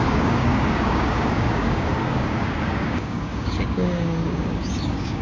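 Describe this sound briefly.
Road traffic on a busy street.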